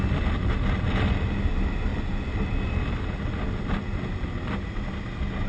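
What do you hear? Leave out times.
Touring motorcycle riding at speed, heard from a helmet-mounted camera.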